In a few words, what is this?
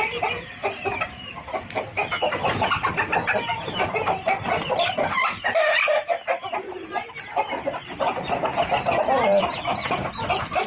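chicken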